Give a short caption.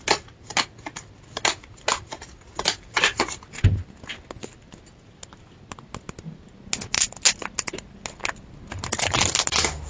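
Clear plastic photocard sleeves and packaging crinkling and rustling as photocards are handled and sorted, with many light clicks and taps of cards and toploaders, and a few longer crinkly rustles along the way.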